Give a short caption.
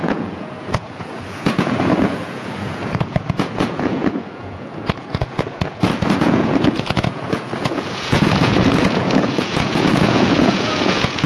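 Aerial firework shells launching and bursting overhead.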